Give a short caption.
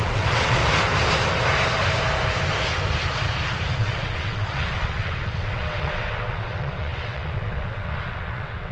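Rolls-Royce Trent 1000 turbofans of a Boeing 787 running loud as the jet rolls past on the runway.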